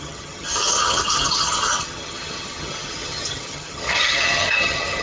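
A slurping sip from a small china coffee cup, lasting about a second. Near the end comes a shorter sound, then a brief clink of china on china, then a sharp click.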